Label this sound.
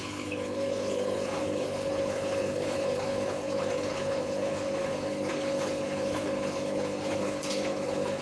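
washing machine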